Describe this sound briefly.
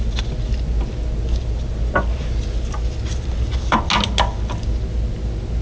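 A handful of light metallic clicks and taps.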